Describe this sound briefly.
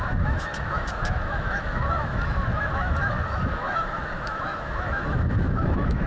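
A flock of Canada geese honking continuously, many calls overlapping.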